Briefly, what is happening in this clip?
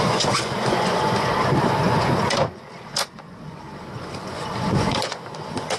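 Scattered clicks and knocks of a sailboat's deck hatch lid and fittings being handled, over a steady outdoor background. The sound cuts off suddenly several times.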